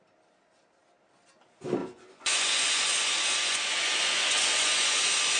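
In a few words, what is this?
metal parts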